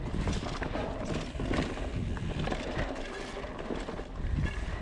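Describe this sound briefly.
Mountain bike riding over leaf-covered, rocky dirt singletrack: tyres crunching through dry leaves and the bike knocking and rattling over stones and roots in irregular clicks, with a steady rumble of wind on the microphone.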